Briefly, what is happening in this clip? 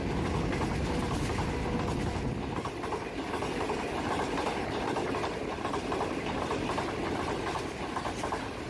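A passenger train running through at speed.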